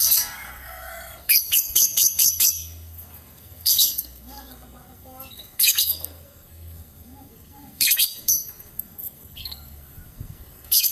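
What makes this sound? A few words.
lovebird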